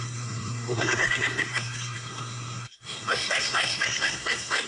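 A person giggling in quick, high-pitched bursts, twice: about a second in and again after a brief dropout near the three-second mark.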